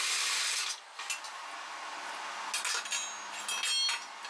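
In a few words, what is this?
welding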